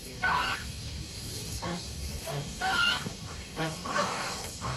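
Domestic geese honking. Two loud honks come about half a second and three seconds in, with fainter calls between.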